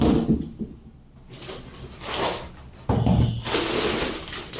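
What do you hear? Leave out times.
Unpacking an amplifier: cardboard box and foam packing blocks handled, a plastic bag rustling.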